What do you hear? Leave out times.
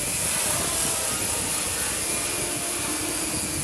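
Small quadcopter drone's rotors whirring steadily as it flies, the pitch shifting slightly as it manoeuvres, mixed with the rushing noise of a large fire.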